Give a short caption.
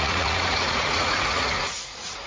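The Caterpillar diesel engine of a 2001 Freightliner FL80 medium-duty truck running steadily as the truck drives at low speed.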